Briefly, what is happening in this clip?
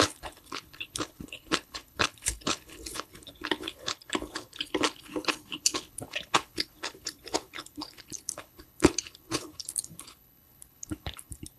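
Close-miked chewing of enoki mushrooms in spicy sauce with a fried quail egg.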